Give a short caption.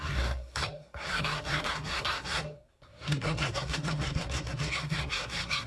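Flat hand file rasping across the steel handle of an old adjustable wrench held in a vise, in quick, even repeated strokes.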